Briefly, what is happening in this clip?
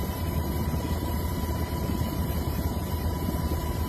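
Helicopter running steadily, heard from beside its open door: an even engine and rotor drone with a thin steady high tone over it.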